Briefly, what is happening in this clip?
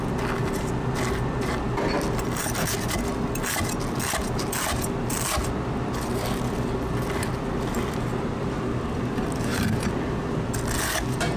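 A chef's knife slicing through a crisp panko-breaded fried pork cutlet on a wooden cutting board: runs of crunching crackles from the crust, with a few sharp knocks on the board, over a steady background hum.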